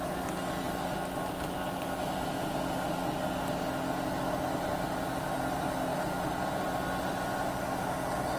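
Electric heat gun running steadily, its fan blowing with a constant noise and a low hum underneath.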